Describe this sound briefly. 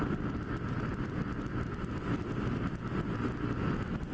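Honda CG 150 Fan's single-cylinder four-stroke engine running steadily at highway cruising speed, with constant wind rush over the microphone.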